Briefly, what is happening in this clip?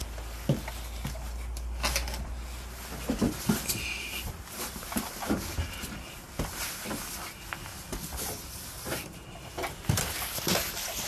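Irregular footsteps and wooden knocks on old attic floorboards and steep wooden stairs, a dozen or so short thuds at uneven spacing.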